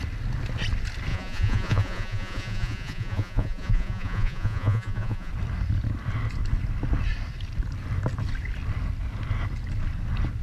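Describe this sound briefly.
Flood-swollen river water rushing and splashing around an inflatable kayak, with paddle splashes and a steady low rumble of wind on the microphone.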